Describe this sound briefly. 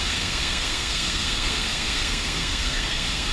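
Tunnel Falls, a tall waterfall on Eagle Creek, pouring in a steady, unbroken rush of falling water.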